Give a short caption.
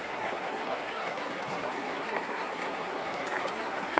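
Shallow rocky stream running steadily, with a few brief sharp clicks scattered through it.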